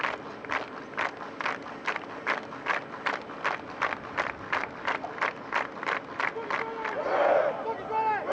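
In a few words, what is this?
team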